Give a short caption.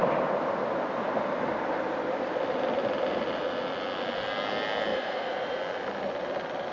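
Steady outdoor background noise with a constant low hum.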